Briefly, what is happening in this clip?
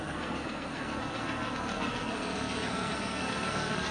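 Distant road traffic: a low steady rumble with a faint engine whine that slowly rises in pitch.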